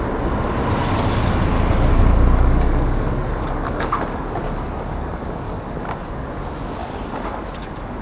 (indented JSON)
{
  "title": "Berlin: Vermessungspunkt Maybachufer / Bürknerstraße - Klangvermessung Kreuzkölln ::: 19.12.2011 ::: 19:03",
  "date": "2011-12-19 19:03:00",
  "latitude": "52.49",
  "longitude": "13.43",
  "altitude": "39",
  "timezone": "Europe/Berlin"
}